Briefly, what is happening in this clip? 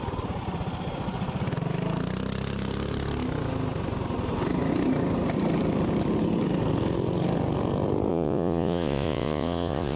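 Mini bike's small single-cylinder engine running hard under the rider, at full throttle down the straights and easing off for the turns.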